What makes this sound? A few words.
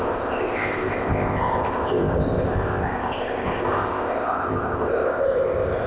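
badminton rally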